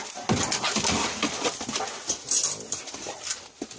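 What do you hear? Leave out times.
A Dogo Argentino and a Patterdale terrier wrestling on loose dirt: irregular scuffling and short dog noises.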